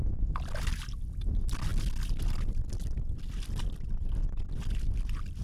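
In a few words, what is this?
water splashing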